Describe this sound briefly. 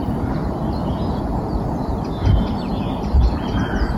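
Birds chirping and calling over a faint, steady low rumble of outdoor background noise.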